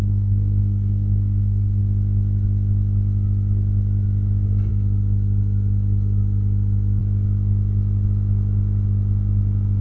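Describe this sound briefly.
Steady low electrical hum with a ladder of overtones, unchanging throughout.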